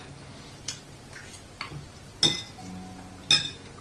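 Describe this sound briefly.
Metal knife and fork clinking and scraping on a ceramic plate while cutting up a pancake: about six sharp, ringing clinks spread out with short pauses between.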